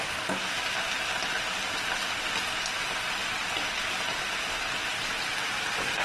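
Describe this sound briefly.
Chopped cabbage sizzling steadily in an open frying pan, with a few light clicks and knocks.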